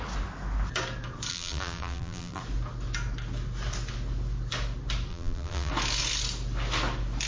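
Hand ratchet clicking in short runs and single clicks, running down the bolts of a freshly fitted rear-sump oil pan on an upturned Toyota V6 engine block. A steady low hum sits underneath.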